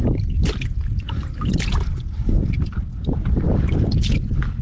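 Hands sloshing and turning whole fish, mariquitas (squirrelfish) and biquaras (grunts), in a basin of water as they are washed. The splashing and slapping is irregular, with wind rumbling on the microphone underneath.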